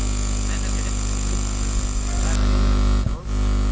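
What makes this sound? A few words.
mains hum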